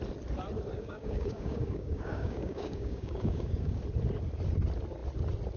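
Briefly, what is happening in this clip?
Uneven low rumble of wind buffeting the microphone outdoors, with faint street sounds.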